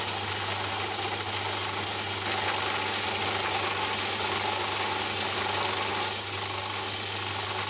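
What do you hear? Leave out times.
Myford ML7 lathe running steadily with a strong low motor hum, started just before.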